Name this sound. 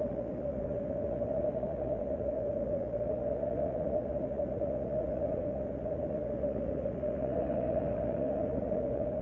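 insects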